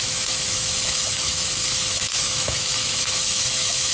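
Sliced onion, capsicum and tomato sizzling gently in a little oil in a wok while being lightly sautéed, with a few light clicks, the clearest about two seconds in.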